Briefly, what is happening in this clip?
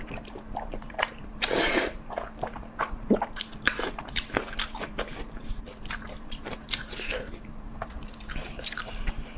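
Close-miked eating: bites and wet chewing of braised meat, many short smacking clicks, with a few louder bites spread through, over a faint steady hum.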